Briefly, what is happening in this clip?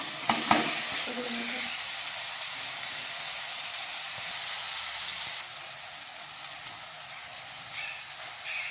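Hot oil sizzling loudly as cumin seeds and chopped onion go into the pan.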